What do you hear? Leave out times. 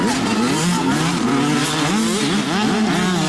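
Several youth motocross bikes with small two-stroke engines revving as they race. Their pitches rise and fall and cross one another continuously.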